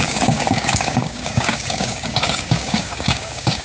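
A horse's hooves clopping on hard, dry ground as it hauls a heavily loaded cart. The knocks come quickly and loudly for about the first second, then grow sparser and fainter as the cart moves off.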